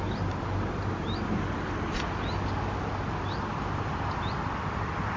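A steady low rumble with a hum near 100 Hz, over which a small bird repeats a short rising chirp about once a second. A single sharp click comes about two seconds in.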